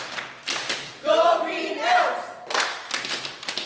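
A group chanting a cheer in unison, one line of voices about a second in, with sharp hand claps before it and a quick run of claps near the end.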